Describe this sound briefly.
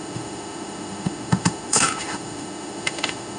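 Scattered small metal clicks and snaps as pliers spread and pull lock washers off the controller board's metal mounting posts.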